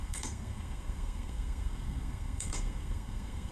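Two computer mouse clicks, about two seconds apart, each a quick double tick of the button pressing and releasing, over a faint low hum.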